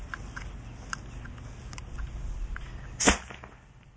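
A homemade PVC pneumatic spud gun fires a potato at 60 psi: one sharp bang about three seconds in, with a brief ring after it. A few faint clicks come before it.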